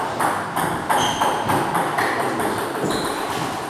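Table tennis ball knocked back and forth in a rally, clicking off the bats and bouncing on the table, about two to three knocks a second. Each knock rings briefly and echoes in the hall.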